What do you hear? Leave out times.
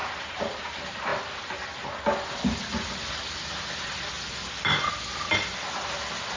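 Chicken deep-frying in hot oil in an electric deep fryer: a steady sizzle with scattered grease pops.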